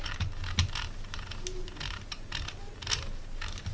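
The rotary encoder knob of a ZK-4KX buck-boost converter module is being turned, giving a string of quick, uneven clicks as the output voltage is stepped up.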